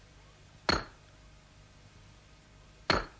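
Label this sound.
hammer and anvil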